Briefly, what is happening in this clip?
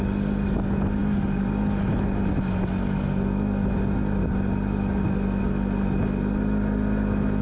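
Polaris General XP4 side-by-side driving along, its parallel-twin engine holding a steady drone at an even pitch.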